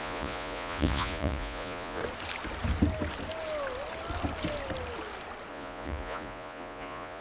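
River water rushing and splashing around a kayak's hull as it runs through a riffle, with a few low thumps and knocks. A faint, wavering, gliding tone is heard in the middle.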